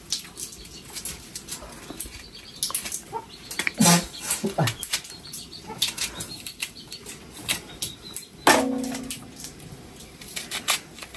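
Kitchen knife peeling and cutting onions by hand: a string of small clicks and papery rustles of onion skin. A brief low-pitched sound comes about eight and a half seconds in.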